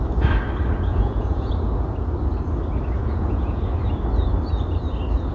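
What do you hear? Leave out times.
Wind rumbling on the microphone, with small birds singing runs of quick, high, repeated chirps and a few short harsh calls, like a crow's caw.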